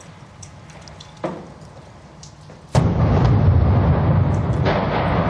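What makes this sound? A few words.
explosion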